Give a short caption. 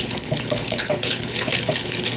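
Bangle bracelets jangling and clinking in irregular small clicks, mixed with the handling of a hair straightener.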